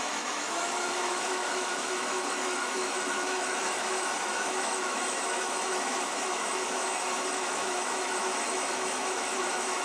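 Vitamix blender motor running, blending soaked cashews, lemon juice and agave into a cream. Its pitch climbs a little about half a second in, then holds steady.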